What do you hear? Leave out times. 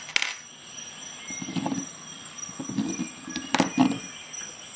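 Leatherman Wave+ multi-tool being handled.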